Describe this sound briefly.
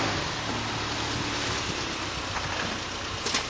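Subaru Impreza wagon reversing and braking, its flat-four engine running low and steady.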